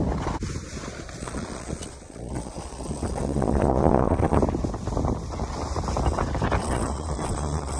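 Wind rushing over the microphone of a skier heading downhill, mixed with the hiss and scrape of skis on packed snow. It swells loudest about three and a half seconds in.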